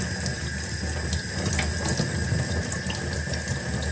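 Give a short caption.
Sink tap running steadily, the water splashing over hands and a kitten being rinsed under the stream.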